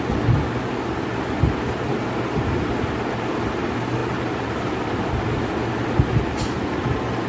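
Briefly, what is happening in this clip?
Steady background noise with a faint low hum, broken by a few short, low thumps.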